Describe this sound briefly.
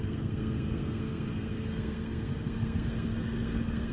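Honda CBR250R motorcycle engine running at a steady cruise, one even note, with wind and road noise.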